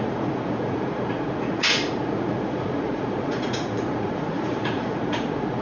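Metal clinks from hand work on a bicycle's drivetrain: one sharp clack about two seconds in, then a few lighter clicks, over a steady background hum.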